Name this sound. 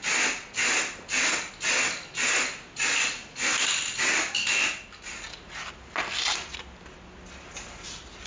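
sandpaper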